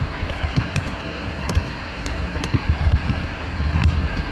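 Typing on a computer keyboard: irregular keystroke clicks, with one louder click about four seconds in.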